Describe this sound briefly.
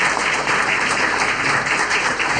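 Audience applauding.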